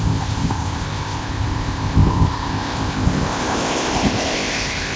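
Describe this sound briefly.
Street traffic: cars passing on a wet road, their tyres hissing on the wet surface over a low engine rumble, with wind noise on the microphone.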